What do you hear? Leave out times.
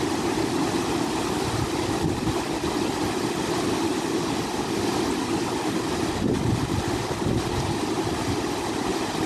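Steady rush of river water pouring over a low weir into white water below.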